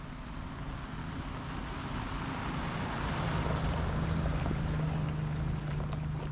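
Toyota LandCruiser 75-series Troopy driving past on a gravel track: a steady low engine hum, with engine and tyre noise growing louder as it passes about three and a half seconds in.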